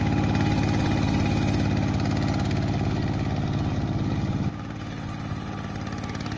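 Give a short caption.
Kubota two-wheel walking tractor's single-cylinder diesel engine running steadily under load while plowing a flooded rice paddy.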